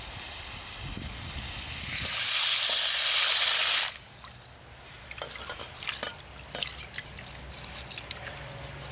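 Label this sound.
tap water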